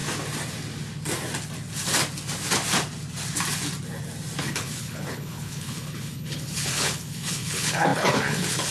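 Hard plastic stackable refrigerator organizing bins being handled: scattered light clicks and knocks with some rustling.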